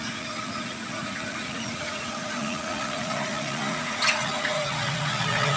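Boat engine running with a steady hum that grows louder, a deeper drone setting in near the end, and a single sharp click about four seconds in.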